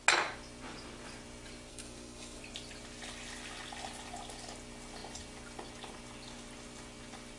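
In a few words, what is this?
pouring water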